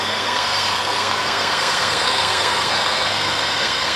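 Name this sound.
rushing noise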